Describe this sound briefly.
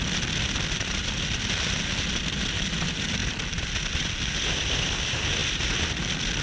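Freefall wind rushing over an action camera's microphone: a loud, steady rush of air with no break.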